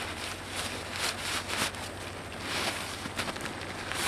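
Nylon tent stuff sack rustling and crinkling as it is handled, in irregular swishes, the loudest just before the end.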